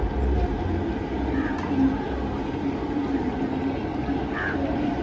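Chicken pieces deep-frying in a large wok of hot oil, the oil bubbling and sizzling steadily, with a low hum underneath and voices in the background.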